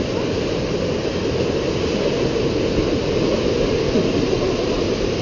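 Steady rushing of a waterfall running down sloping rock slabs into a pool.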